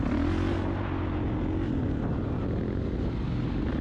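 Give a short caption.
Dirt bike engine running under load as the bike is ridden, its pitch rising and falling again and again with the throttle.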